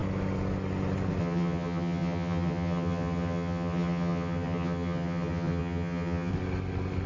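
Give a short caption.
1969 M35A2 army truck's multifuel diesel engine running steadily under way, heard from inside the cab.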